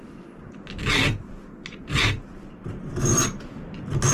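Hand file sharpening a dull steel drill bit: five separate rasping strokes about a second apart, the later ones with a thin high ring.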